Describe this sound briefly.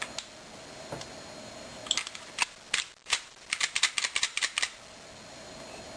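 KSC Glock 18C airsoft pistol being worked by hand.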